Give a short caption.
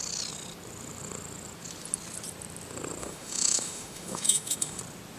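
Domestic cat purring steadily while being petted, with occasional short light jingles from the small bell on its collar.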